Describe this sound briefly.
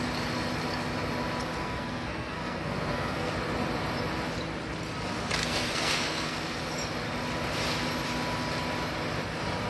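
Hitachi Zaxis 350 high-reach demolition excavator's diesel engine running steadily, with a handful of sharp cracks as its jaw attachment breaks concrete and masonry at the top of the building.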